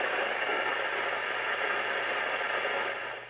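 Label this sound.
CB radio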